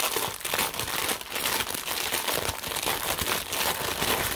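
Plastic packaging of a diamond painting kit crinkling and crackling as it is handled and unwrapped, in a steady run of quick crackles.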